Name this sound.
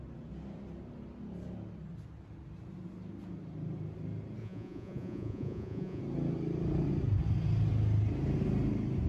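vehicle engine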